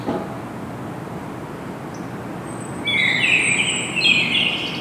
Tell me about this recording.
Tech Note : Sony PCM-D100 internal microphones, wide position.